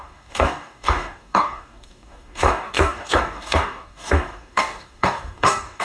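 Chef's knife slicing red bell pepper into strips on a cutting board: a steady run of knocks of the blade striking the board, about two to three a second, with a short pause about two seconds in.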